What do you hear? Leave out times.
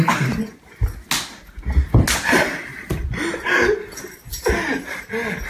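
Two people wrestling on a carpeted floor: scuffling, grunts, panting and breathless laughter.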